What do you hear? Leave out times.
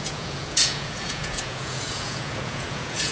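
Steel square tubing clanking against metal as it is handled and set into a chop saw's vise: a few sharp metallic clanks.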